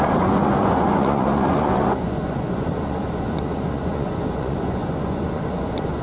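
A steady engine hum over outdoor noise that cuts off abruptly about two seconds in, leaving a quieter outdoor background, with a brief low rumble of wind on the microphone near the end.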